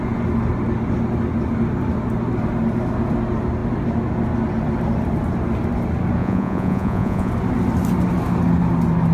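Steady low hum of an observation elevator running as the car climbs the tower, with a low tone growing louder near the end.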